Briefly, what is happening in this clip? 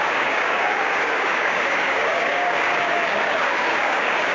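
Audience applauding steadily, with a few brief cheers heard over it.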